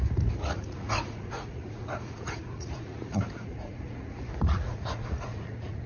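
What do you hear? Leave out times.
Corgi panting.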